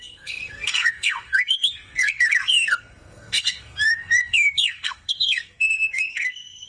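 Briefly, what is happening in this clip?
Male oriental magpie-robin singing: a long, varied run of whistled notes with quick rising and falling glides and sharp clicking notes mixed in.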